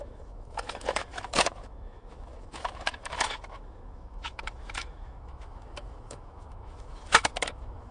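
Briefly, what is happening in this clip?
Zip of a canvas pouch being pulled open and shut, in short scratchy strokes at irregular intervals, with rustling and small clicks of kit being handled.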